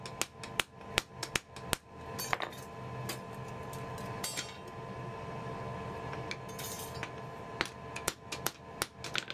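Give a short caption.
Blacksmith's hand hammer striking a steel kanna (Japanese plane) blade on an anvil.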